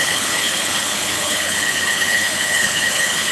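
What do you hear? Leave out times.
Blade mSR micro RC helicopter flying: a high electric motor and rotor whine whose pitch wavers up and down continually as the throttle shifts, over a steady airy hiss.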